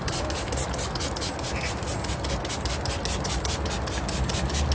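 Hand trigger spray bottle pumped over and over, a rapid run of short spray hisses as iron remover is misted onto a car door panel.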